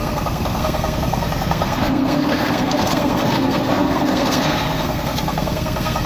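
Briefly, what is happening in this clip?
Diesel engine driving a hydraulic block-making machine, running steadily.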